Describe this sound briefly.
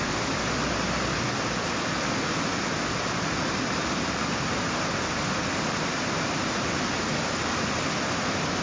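Steady, loud rush of whitewater from a river in flood pouring through rapids.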